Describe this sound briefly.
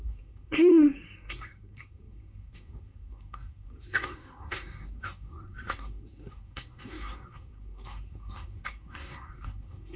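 Close-miked chewing and lip smacking of someone eating pork with rice by hand, many small wet mouth clicks throughout.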